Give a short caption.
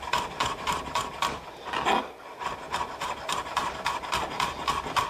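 Chef's knife mincing garlic cloves on a wooden cutting board.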